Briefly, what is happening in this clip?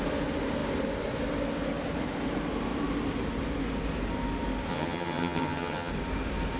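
Freight train passing close by.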